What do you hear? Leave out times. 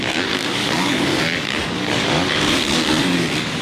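Several four-stroke supercross dirt bikes revving hard on the track. The engine pitch rises and falls repeatedly as the riders shift and back off, with more than one bike heard at once.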